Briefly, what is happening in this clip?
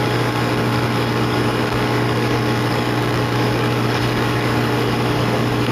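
Steady electrical hum from running aquarium equipment, with many even tones over a low drone.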